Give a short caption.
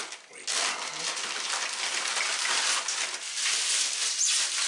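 Plastic packing wrap crinkling and rustling as a beer bottle is unwrapped by hand.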